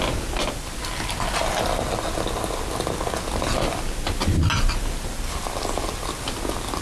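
Hot water poured in a steady stream from an electric kettle into bowls of dry noodles and rice, with a single sharp knock a little past halfway.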